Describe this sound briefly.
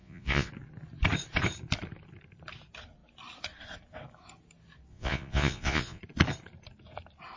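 Chef's knife chopping blue crabs in half on a wooden cutting board.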